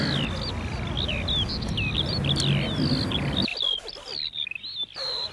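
Small birds chirping in quick succession, short high notes sliding up and down over a low outdoor background. A little under three and a half seconds in, the background and birdsong cut off abruptly and it goes much quieter.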